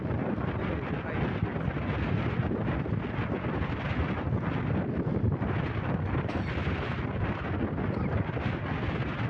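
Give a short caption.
Steady wind rushing over the microphone of a moving motorbike, loud and even throughout.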